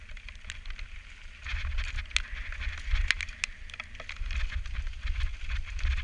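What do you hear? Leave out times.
Mountain bike ridden fast down a wet dirt-and-stone singletrack: tyres hissing and crunching over the trail, frequent sharp knocks and rattles as the bike hits stones and roots, and a steady low rumble of wind buffeting the microphone.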